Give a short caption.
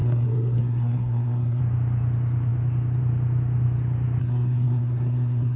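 Small birds chirping in three short bursts of rapid high notes.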